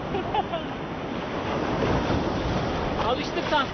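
Small breaking waves and whitewater rushing and washing through shallow water, a steady surf noise.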